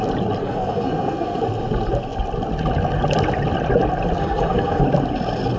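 Muffled underwater noise picked up through a camera's housing: a steady low rush of water with scattered faint clicks and crackles.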